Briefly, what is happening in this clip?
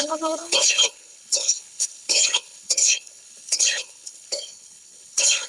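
Cauliflower florets sizzling in hot oil in a metal karahi, with a metal spoon scraping and knocking against the pan as they are stirred.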